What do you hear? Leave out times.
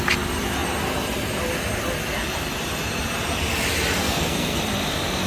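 Road traffic going by.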